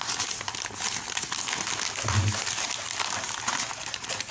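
Plastic mailing envelope crinkling and crackling as it is pulled open and handled by hand, with many short sharp crackles.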